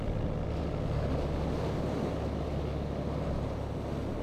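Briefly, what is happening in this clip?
Engines of a San Lorenzo motor yacht running with a low, steady hum as it crosses rough inlet waves, mixed with the wash of surf and wind buffeting the microphone.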